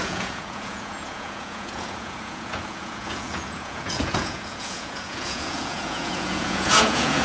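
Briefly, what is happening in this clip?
Mack LR garbage truck's diesel engine running with air brakes hissing in several bursts.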